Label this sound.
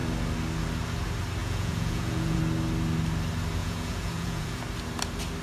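cordless drill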